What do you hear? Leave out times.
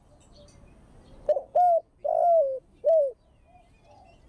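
Male spotted dove (tekukur) cooing its call to a female.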